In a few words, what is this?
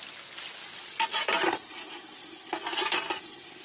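frying pan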